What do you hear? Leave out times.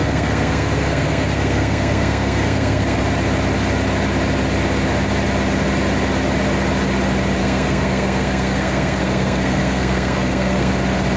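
Van's RV-7A light aircraft's piston engine and propeller droning steadily in flight.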